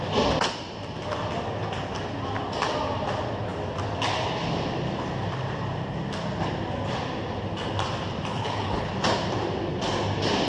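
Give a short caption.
Hockey game sounds: sticks knocking and tapping against the ball and the playing surface at irregular intervals.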